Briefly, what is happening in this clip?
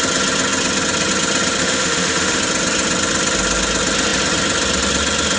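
Common rail diesel injector test bench running steadily through a test: its drive motor and high-pressure pump give a constant mechanical hum with several steady tones.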